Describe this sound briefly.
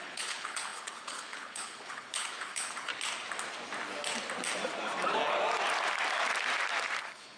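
Table tennis ball struck back and forth in a fast rally: sharp clicks of the ball on the bats and the table.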